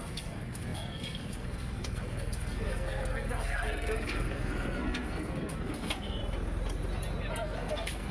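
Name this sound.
outdoor ambience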